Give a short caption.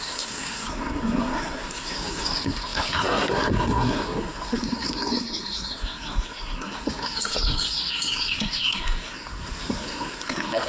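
Canoe paddle strokes splashing in calm river water, with birds chirping faintly.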